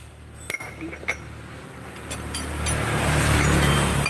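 A passing road vehicle's engine and tyre noise swelling louder through the second half. Two light metallic clicks come about a second in, from a CVT pulley and its new bearing being handled.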